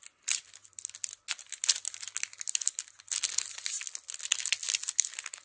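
Foil Pokémon Fusion Strike booster pack crinkling and crackling as fingers tear at its crimped top: scattered crackles at first, then a dense run of sharp crackles from about one and a half seconds in. It is a pack that is hard to open.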